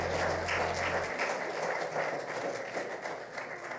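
Congregation applauding, fading away over the few seconds.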